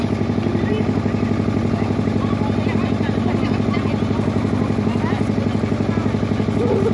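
An engine running steadily with a fast, even throb. Faint crowd voices are mixed in behind it.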